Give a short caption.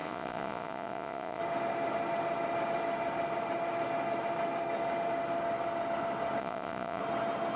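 Large Tarnow engine lathe running steadily, a constant hum with a high steady tone through it from the headstock drive.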